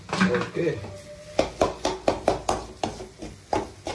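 A spoon stirring ground coconut masala into a sizzling kurma base in a pan. From about one and a half seconds in, it knocks and scrapes against the pan in a quick run of roughly five strokes a second over the sizzle.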